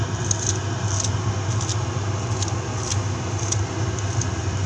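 Knife chopping parsley on a cutting board: irregular sharp taps, roughly two a second, over a steady low hum.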